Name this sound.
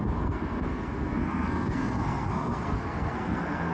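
traffic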